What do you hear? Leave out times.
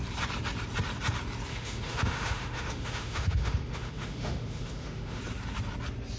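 Soft rubbing and rustling of a paper towel and plastic-gloved hands dabbing washed raw beef dry in a stainless steel bowl.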